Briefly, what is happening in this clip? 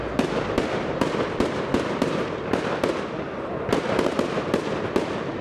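Aerial firework shells bursting in a dense barrage.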